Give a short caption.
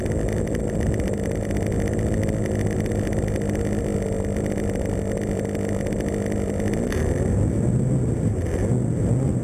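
Engine of a Tower Hobbies .40 trainer RC airplane idling steadily on the ground.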